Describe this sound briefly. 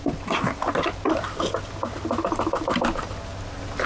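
Damp fishing groundbait being rubbed and sifted by hand through a mesh riddle into a plastic bowl: irregular scratchy rustling and pattering.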